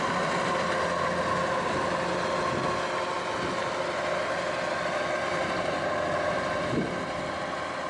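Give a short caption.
Kubota DC-93 rice combine harvester running as it cuts, a steady engine and threshing-machinery drone with a steady whine.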